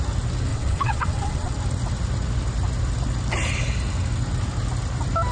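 Chickens clucking faintly: a couple of short calls half a second in and a few short notes near the end, with one brief rustling burst about three seconds in, over a steady low rumble.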